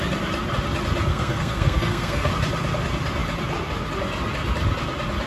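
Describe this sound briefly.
A steady low rumble like an idling engine, with a faint steady whine above it.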